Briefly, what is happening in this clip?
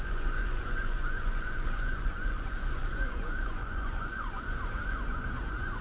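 An emergency vehicle's siren sounding a fast, repeating up-and-down yelp.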